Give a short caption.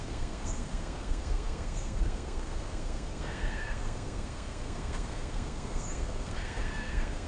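Birds chirping in short, scattered calls, over a low steady rumble.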